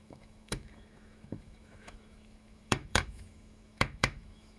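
Sharp clicks and knocks of a screwdriver and fingers working the clips on a Maxxair roof fan's plastic frame. There are about six of them, the loudest in two quick pairs about three and four seconds in.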